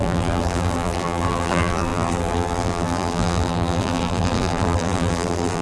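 Steady outdoor background noise: a low rumble with no distinct events.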